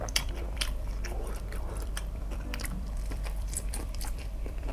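A person biting into and chewing a fried shrimp spring roll (lumpia udang), close to a clip-on microphone: irregular crisp crunches and chewing clicks.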